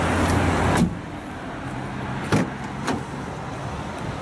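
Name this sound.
car door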